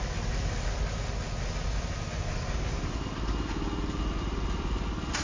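An engine running steadily with a low rumble, a faint hum rising over it in the second half, and one short sharp click near the end.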